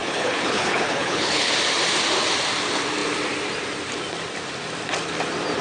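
Small waves washing onto a gravel beach, with wind; the wash swells about a second in, then settles.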